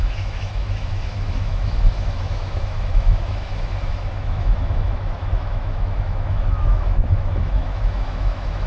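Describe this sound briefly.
Steady low rumble of a car on the move: engine and tyre road noise.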